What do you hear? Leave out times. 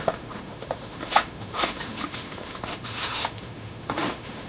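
Trading-card box shrink-wrap and foil pack wrapper being crinkled and torn open by hand.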